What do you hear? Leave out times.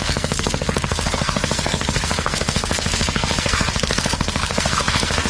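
An engine running steadily at an even pace, with a light crackle over it.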